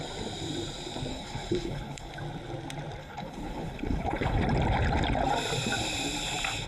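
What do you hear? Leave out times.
Scuba diver's regulator breathing, heard underwater.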